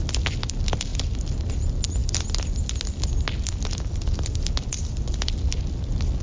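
Wood fire crackling: irregular sharp pops and snaps, several a second, over a low steady rumble.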